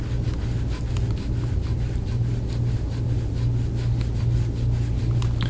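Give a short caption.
A steady low hum with faint, repeated scraping strokes of a gua sha tool drawn over oiled skin on a man's back.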